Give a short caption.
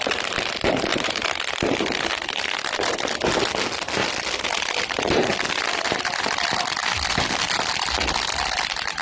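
Fireworks bursting overhead.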